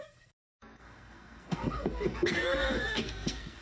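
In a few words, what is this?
laughter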